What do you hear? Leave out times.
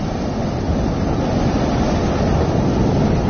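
Sea surf washing and breaking against a rocky shore.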